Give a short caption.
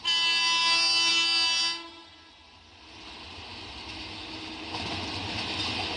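Express passenger train passing at speed close by.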